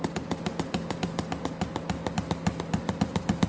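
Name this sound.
mechanical clicking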